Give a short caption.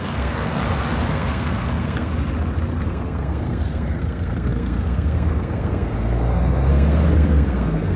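Road traffic on a city street, with vehicles driving past.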